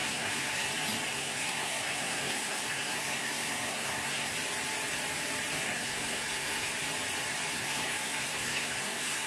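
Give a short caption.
Band sawmill running steadily, with the machinery rattling as a large teak log is pushed along its carriage.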